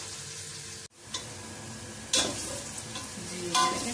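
Sliced onions sizzling as they fry in oil in a large metal pot, on their way to light brown for the curry base. The sound cuts out briefly about a second in, then the ladle stirring them clanks sharply against the pot twice.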